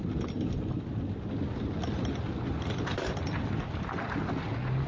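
Wind rumbling on the microphone as the bass boat moves, with a sharp knock about three seconds in. A steady low motor hum comes in near the end.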